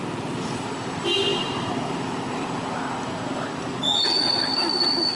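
A baby long-tailed macaque gives a short high squeak, then about four seconds in a long, high-pitched squeal held for nearly two seconds.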